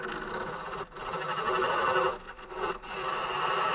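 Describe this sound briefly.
Bowl gouge cutting the outside of a green Japanese ornamental cherry end-grain bowl spinning on a wood lathe: a rough scraping hiss of shavings peeling off, in stroke after stroke with short breaks.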